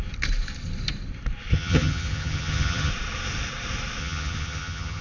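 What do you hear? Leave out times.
Skis sliding on groomed snow.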